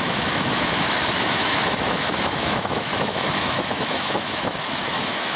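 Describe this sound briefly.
Wind-driven waves breaking on a sandy lakeshore.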